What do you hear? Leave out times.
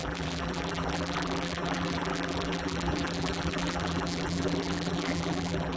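Rainstorm: heavy rain pouring down steadily, with a few sharp clicks of drops or splashes hitting nearby.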